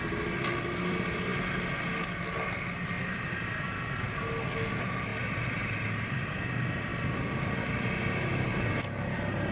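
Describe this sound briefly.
Electric key-copying machine running, its vertical end-mill cutter milling a metal key blank while a tracer follows the original key.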